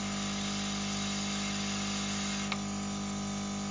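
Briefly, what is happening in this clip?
A hot-air rework station blows steadily onto a circuit board, a constant fan hum with a hiss of air, heating the solder to fit a replacement surface-mount transistor.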